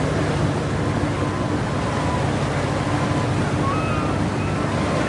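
Steady drone of a fishing boat's diesel engine across open water, with wind and water noise over it. A few faint, short wavering bird calls come in about four seconds in.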